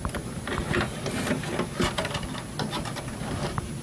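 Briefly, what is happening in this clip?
A graphics card being worked loose and pulled from its expansion slot inside an open desktop computer case: scattered light clicks and scrapes of plastic and metal parts.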